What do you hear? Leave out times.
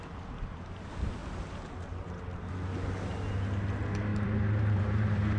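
Motorboat engine approaching and going by, growing steadily louder over a background rush, its pitch sliding down as it passes.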